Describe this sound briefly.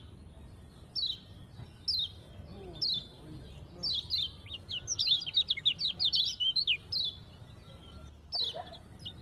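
Kecial kuning (Lombok yellow white-eye, a Zosterops) singing.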